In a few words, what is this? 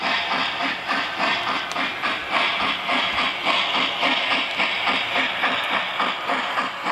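steam locomotive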